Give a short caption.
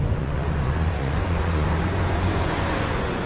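Steady city traffic noise.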